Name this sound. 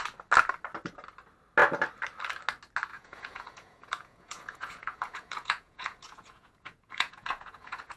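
plastic packaging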